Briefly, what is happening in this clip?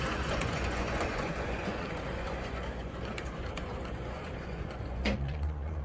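Model railway locomotive running on track.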